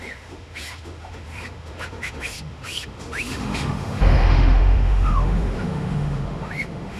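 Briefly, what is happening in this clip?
A flat scraper card drawn across a screen-printing mesh to spread photo emulsion, with scratchy scrapes, clicks and small squeaks.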